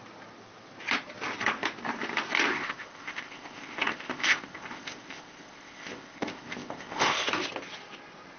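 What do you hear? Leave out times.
Paper rustling and crackling in irregular bursts as a glossy fold-out installation guide is unfolded and its pages turned by hand, with brief pauses between.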